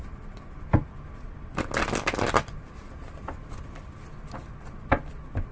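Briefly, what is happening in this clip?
A tarot deck being shuffled by hand.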